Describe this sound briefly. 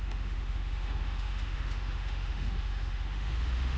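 A pickup truck's engine and road noise heard from inside the cab.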